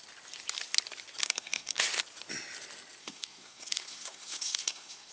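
Packaging being handled: irregular crinkling and rustling, with a short tearing sound about one and a half seconds in.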